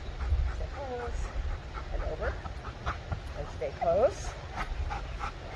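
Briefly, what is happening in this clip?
A Golden Retriever's soft vocal sounds and panting mixed with a low human voice, heard as a handful of short rising-and-falling calls, over intermittent wind rumble on the microphone.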